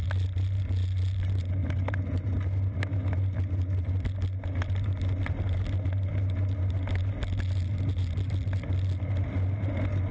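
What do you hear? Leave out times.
Steady, loud low rumble of a moving bicycle, picked up by a seat-post-mounted GoPro Hero 2 in its sealed housing as ride vibration and wind.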